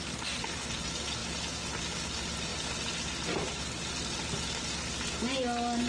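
Food sizzling steadily as it fries in a pot on the stove, with a few sharp clicks scattered through.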